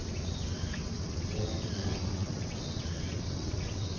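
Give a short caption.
A steady, high-pitched insect drone, with short faint ticks scattered over it.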